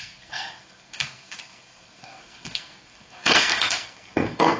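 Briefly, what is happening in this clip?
Claw hammer blows on the glued-together casing of a CRT degaussing wand, knocking it apart. A few scattered strikes.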